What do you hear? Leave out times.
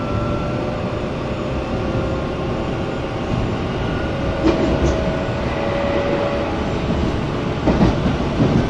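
Tobu 8000 series resistor-controlled electric train running, its traction motor and gear whine rising slowly in pitch as the train gathers speed over a steady wheel rumble.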